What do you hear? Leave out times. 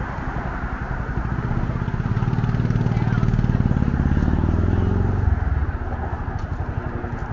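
Steady hum of road traffic.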